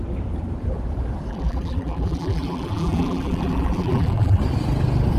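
Low, uneven wind rumble on the microphone of a camera moving along a seafront avenue, mixed with road-traffic noise. It grows louder about halfway through.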